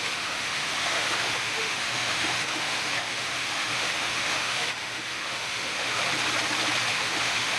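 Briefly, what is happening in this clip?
Small waterfall cascading over rocks: a steady, unbroken rush and splash of falling water.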